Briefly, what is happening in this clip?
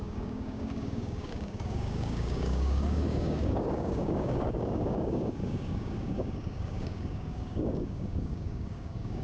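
Wind buffeting the microphone on a moving Honda two-wheeler, over the low rumble of its engine and road noise.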